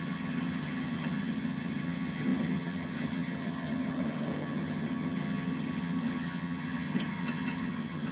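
Handheld die grinder running steadily with a low, even hum as it works the built-up weld around the bearing seat of a truck differential housing.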